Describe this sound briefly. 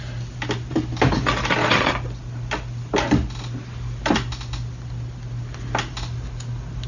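Hands working long hair, gathering and smoothing it back into a ponytail.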